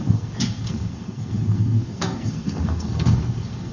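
A few scattered soft knocks and clicks of people moving and handling things at a lectern, over a low room hum.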